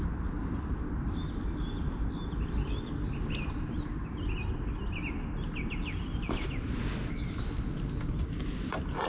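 Outdoor background: a steady low rumble with small birds chirping over it. About nine seconds in comes a sharp click, then a brief louder rush.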